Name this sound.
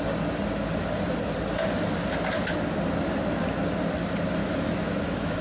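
backhoe loader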